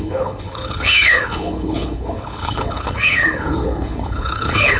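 Cat meowing three times, about two seconds apart; each meow rises and then falls in pitch.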